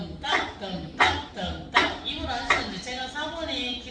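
Four sharp wooden knocks of drumsticks, evenly spaced about three-quarters of a second apart, over people talking.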